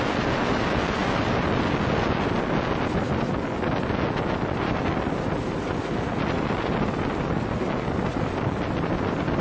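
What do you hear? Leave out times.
Wind buffeting the microphone and water rushing past a boat under way, a steady noisy rush.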